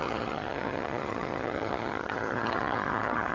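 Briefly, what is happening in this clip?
Steady rush of running water from the river below, with a few sharp clicks and knocks.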